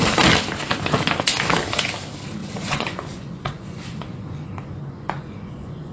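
A flour container is handled: rustling with a couple of sharp knocks, then a few separate light taps as flour is dusted onto the dough.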